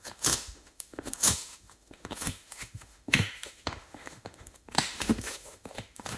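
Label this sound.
slime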